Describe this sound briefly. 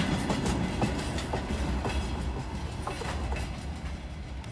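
Freight train of open wagons rolling past, wheels clacking sharply over rail joints and points over a steady rumble.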